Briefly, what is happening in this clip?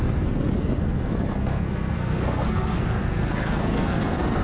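Rental go-kart engine running hard while lapping. Its pitch slowly climbs along the straights and drops back for the corners, over a constant low rumble.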